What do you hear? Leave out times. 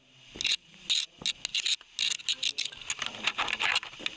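Footsteps crunching over loose gravel and rubble.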